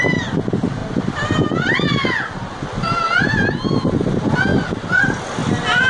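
A young child's high-pitched squeals: about six short calls, each rising and falling in pitch, with gaps between them.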